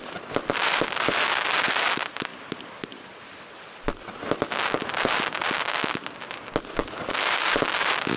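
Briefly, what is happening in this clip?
Piromax PXC203 Hadron 100-shot, 25 mm consumer firework battery firing: a rapid string of sharp reports from shots launching and bursting.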